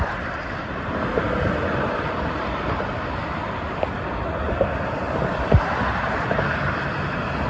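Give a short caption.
Steady drone of busy multi-lane expressway traffic, cars and trucks passing with tyre and engine noise, broken by a few short knocks.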